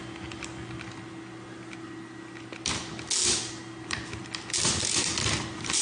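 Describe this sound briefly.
Facit TK pinwheel mechanical calculator being worked by hand.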